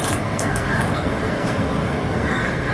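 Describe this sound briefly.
Hands handling a plastic toy baby doll: scattered small plastic clicks and light knocks over a faint hiss.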